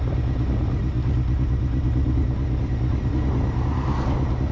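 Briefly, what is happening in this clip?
BMW K1200R Sport's inline-four engine running steadily while the motorcycle is ridden, mixed with constant wind rush on the microphone.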